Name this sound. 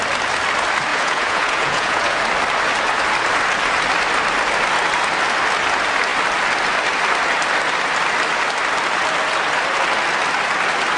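audience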